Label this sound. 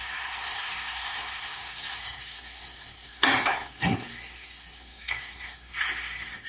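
cooking pot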